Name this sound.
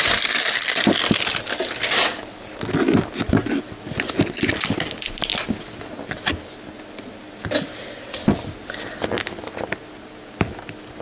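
plastic wrap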